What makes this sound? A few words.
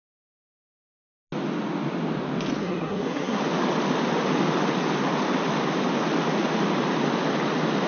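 river rapids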